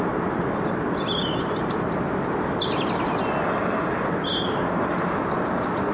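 Small birds chirping in short high calls and brief trills, clustered over a few seconds, over a steady low rushing background noise.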